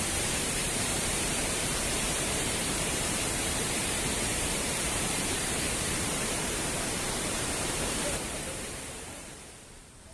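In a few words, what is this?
waterfall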